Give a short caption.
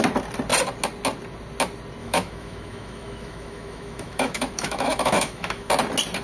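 Irregular plastic clicks, knocks and rattles as the scanner unit of an HP Officejet 7612 printer is unlatched and worked free of the printer body.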